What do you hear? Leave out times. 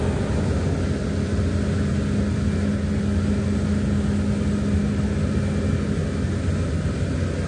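Claas Lexion 8900 combine harvester running steadily while harvesting rapeseed: a dense, even machinery drone with a steady low engine hum.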